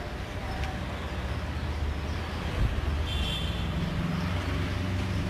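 Steady low outdoor rumble of urban background noise, with a brief high-pitched tone about three seconds in.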